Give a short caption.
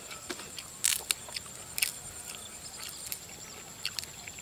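Close-up mouth sounds of eating spicy shrimp salad with fresh leafy greens: wet chewing with scattered clicks, crunches and short crackles. A steady high whine runs underneath.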